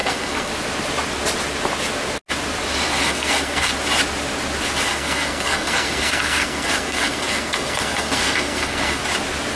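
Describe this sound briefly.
Paintbrush bristles stroking a liquid finish onto a wooden box, a quick irregular run of soft brushing scrapes on the wood.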